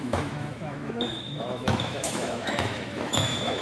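A basketball bouncing on a gym court, a few sharp thuds, with two brief high-pitched sneaker squeaks and voices chattering in the background of a large echoing gym.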